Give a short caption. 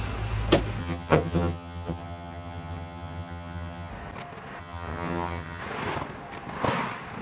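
Plastic crates and stall fittings being handled and set down on a counter: scattered knocks and clatters.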